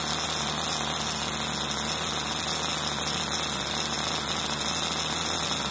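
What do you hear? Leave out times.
Small Cox glow engine turning a propeller, idling low at about 4,500 RPM with a steady high buzz, its throttle ring and air intake throttle both closed.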